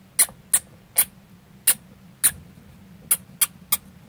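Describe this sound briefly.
Russian dwarf hamsters squeaking as they play-fight.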